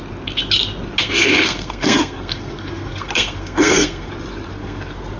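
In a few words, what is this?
eating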